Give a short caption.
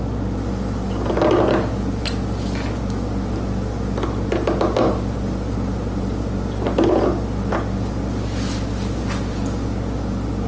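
Steel seal-carving knife scraping and chipping into the face of a stone seal in about four short bursts of strokes with pauses between, over a steady low hum.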